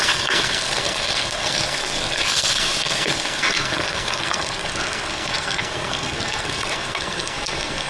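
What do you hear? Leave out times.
Food sizzling in hot oil in a pan and being stirred, with a spoon knocking against the pan.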